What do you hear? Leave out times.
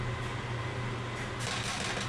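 Cooked rice being scooped out of a steel pot with a metal spoon and spread over a large pan.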